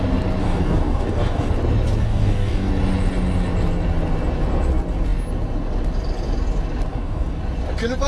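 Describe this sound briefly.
Honda four-cylinder engines launched in a drag race, the revs climbing with a dip at a gear change.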